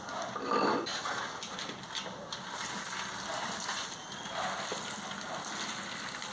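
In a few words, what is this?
pouring seeds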